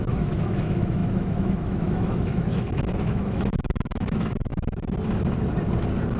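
Inside the cabin of a Scania K280UB bus on the move: its 9.3-litre five-cylinder Scania diesel engine running steadily, with the body rattling and clicking over the road.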